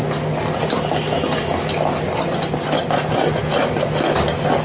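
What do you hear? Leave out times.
A wire whisk beating thick batter in an aluminium bowl.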